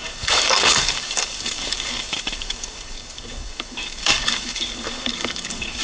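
Clothing and gear rustling as people shift about in a hunting blind, loudest for about a second starting half a second in, with one sharp click about four seconds in and a few faint ticks.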